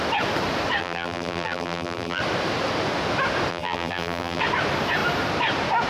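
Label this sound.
dog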